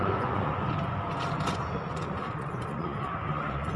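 Steady hum and hiss of a large station hall, with a few faint clicks and rustles of a bag and purse being handled close by.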